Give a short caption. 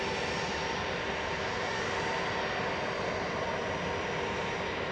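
Boeing 737-800 twin CFM56-7B turbofan engines running loud and steady during take-off, a dense jet noise with several steady whining tones.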